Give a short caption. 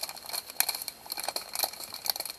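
Small clear plastic bags of diamond painting drills crinkling and crackling as they are handled, in a stream of irregular crackles.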